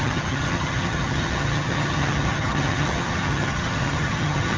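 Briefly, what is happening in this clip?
Engine of a REED A30HP trailer concrete pump running steadily at a constant speed while pumping concrete, a low, even drone.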